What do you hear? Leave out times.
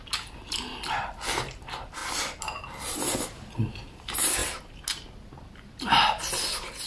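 Chopsticks clicking and scraping against a ceramic bowl as food is shoveled into the mouth, with chewing, in short irregular bursts.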